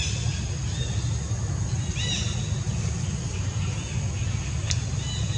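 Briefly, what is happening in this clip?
Outdoor ambience: a steady low rumble and a thin, steady high tone.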